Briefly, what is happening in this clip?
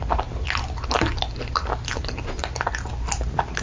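Close-miked biting and chewing of an ice cream macaron: many short crunches and clicks from the shell, with wet chewing and mouth sounds, over a steady low hum.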